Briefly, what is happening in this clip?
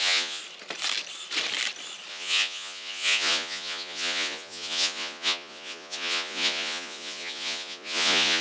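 Dry corn stalks and leaves rustling and crackling as they are handled and stuffed into a woven plastic sack, with irregular sharp snaps and crunches.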